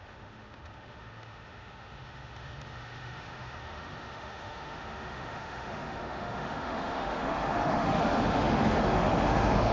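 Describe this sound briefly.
Two Scania tractor units and cars driving past on a wet road.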